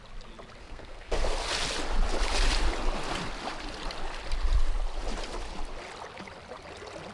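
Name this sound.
wading water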